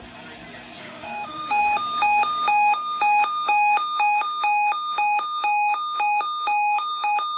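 Weather alert radio sounding its alert alarm on receiving a severe thunderstorm watch. About a second in, over faint radio hiss, it starts a loud beeping that alternates between a lower and a higher pitch about twice a second, and it cuts off suddenly at the end.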